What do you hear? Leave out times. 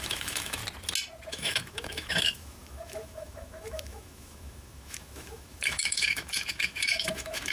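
Metal parts of an old Riga 12 two-stroke engine clinking and knocking as they are handled during disassembly: scattered sharp clicks.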